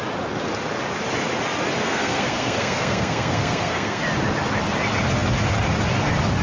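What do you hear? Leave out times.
Wind buffeting the microphone over choppy sea, with waves washing.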